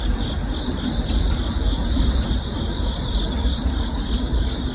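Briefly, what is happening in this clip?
Insects chirring steadily at one high, even pitch, over a continuous low rumble.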